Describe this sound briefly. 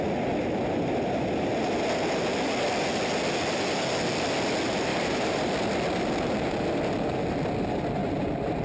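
Soyuz-2.1a rocket's kerosene-fuelled engines at full thrust during liftoff.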